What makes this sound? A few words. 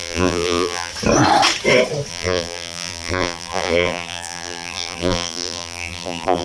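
pig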